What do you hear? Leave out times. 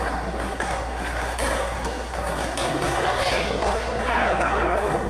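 Table tennis ball being struck by rubber paddles and bouncing on the table in rallies: sharp, irregular clicks, with voices in the hall behind.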